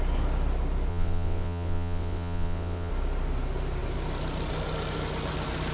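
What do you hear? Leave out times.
Fiat 500 engine idling steadily during bleeding of the cooling system after a thermostat replacement.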